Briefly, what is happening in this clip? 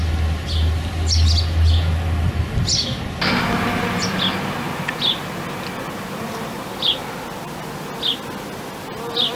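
A honeybee buzzing around flowers.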